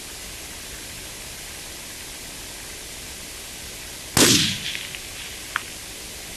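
A single suppressed rifle shot about halfway through: one sharp, loud crack dying away over about half a second, with a faint click over a second later, all over a steady faint hiss.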